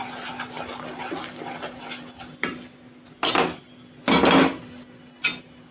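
Jaggery syrup bubbling and fizzing in a nonstick pan as it boils down to the right consistency, stirred with a wooden spatula. Partway through come four sharp utensil knocks against the pan, the third one the loudest.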